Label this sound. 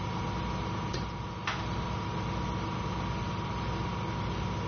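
air body saw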